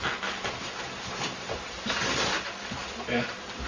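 Soft murmur of voices and rustling of hands and clothing in a small room, with a brief faint voice about three seconds in.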